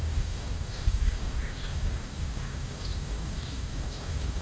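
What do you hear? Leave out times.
Wind rumbling on the microphone, with small birds chirping here and there.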